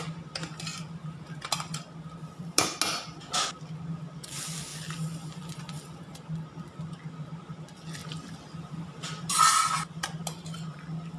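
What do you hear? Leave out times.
A metal ladle stirring and knocking against a large stainless-steel stockpot of thick sauce with chunks of vegetables.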